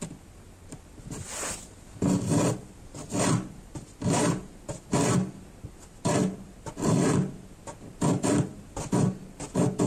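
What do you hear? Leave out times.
Embroidery needle and cotton thread pushed and drawn through fabric stretched taut in an embroidery hoop: a long series of short rasping pulls at an uneven pace.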